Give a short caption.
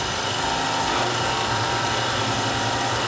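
CNC milling machine cutting a small solid-steel part under flood coolant: a steady machining noise with a whine from the spindle.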